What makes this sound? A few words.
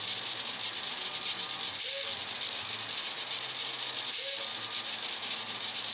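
servo motor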